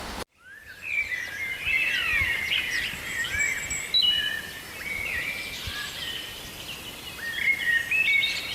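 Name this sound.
songbird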